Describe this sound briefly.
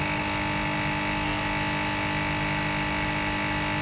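Hot air rework gun blowing steadily from beneath a phone's circuit board, heating the solder to lift off a broken charging jack.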